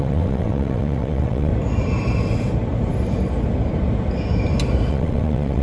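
Steady low rumble of strong wind from a waterspout passing over, buffeting the vehicle and heard from inside the cabin. Faint higher tones come briefly twice.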